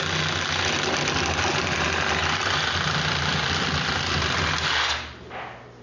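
Cordless DeWalt power tool running steadily and loudly for about five seconds, cutting through the tank's PVC plumbing, then stopping.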